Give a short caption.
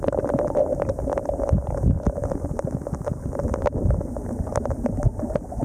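Creek water heard through a submerged camera: a muffled rumbling and gurgling, with many small clicks and knocks as a gloved hand moves gravel on the creek bottom.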